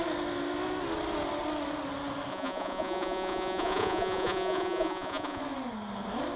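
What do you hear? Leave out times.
Lumenier QAV250 quadcopter's four brushless motors and propellers whining, heard from its onboard camera, the pitch swooping up and down with the throttle.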